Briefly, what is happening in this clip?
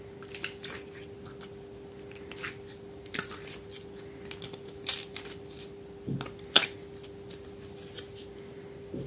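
Soft slime being pulled out of a plastic mould and stretched by hand, giving irregular small sticky pops and clicks, a few louder than the rest, over a faint steady hum.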